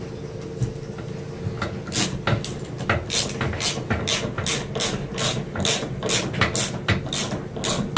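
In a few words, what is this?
ratchet wrench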